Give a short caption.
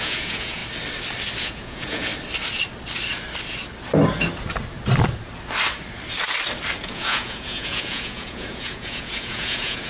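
Hand-sanding an old wooden saw handle with sandpaper: quick scratchy back-and-forth rubbing.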